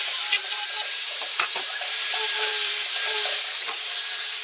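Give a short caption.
Electric angle grinder with a sanding disc, its motor whining steadily as the abrasive rubs across a pine panel.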